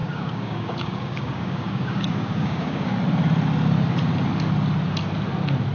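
A low rumbling hum that swells about halfway through and then eases off, with a few faint clicks of chewing and fingers working rice on a plate.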